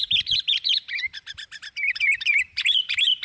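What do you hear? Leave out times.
Sooty-headed bulbuls calling almost without pause, loud: bubbly whistled phrases broken by quick chattering runs. It is a lure recording (suara pikat) played to draw wild bulbuls in.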